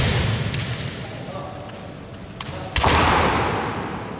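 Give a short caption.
Kendo exchanges in a gymnasium hall: four sudden loud bursts of foot stamps on the wooden floor, bamboo shinai strikes and shouts that echo away.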